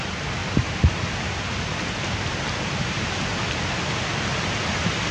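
Steady, even outdoor hiss of forest ambience, with two soft low knocks about half a second in. The sound cuts out abruptly near the end.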